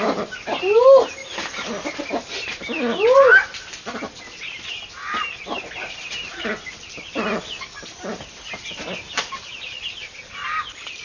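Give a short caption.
Chickens clucking.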